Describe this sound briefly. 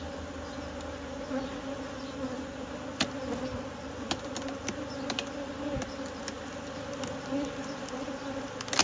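Honeybees buzzing in a steady, dense hum around an opened hive, with a few sharp clicks and knocks scattered through.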